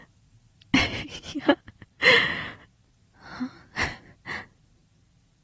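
A woman's soft, close-miked sighs and breaths: a few short breathy sounds about a second in, a longer sigh at about two seconds, and a few more short breaths near four seconds.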